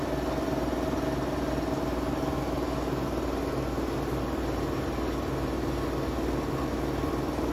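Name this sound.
paint spray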